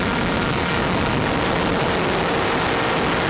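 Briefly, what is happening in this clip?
Align T-Rex 500 ESP electric RC helicopter's motor and drive gears whining loudly, heard from a camera mounted on the airframe.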